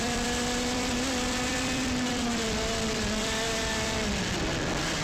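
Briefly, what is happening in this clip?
Parilla 125cc two-stroke kart engine, heard onboard, loud and running hard as the kart laps the track.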